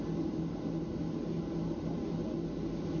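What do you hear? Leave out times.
Steady cabin drone of a Boeing 737-700 taxiing, its CFM56-7B engines at low taxi power, heard inside the cabin over the wing.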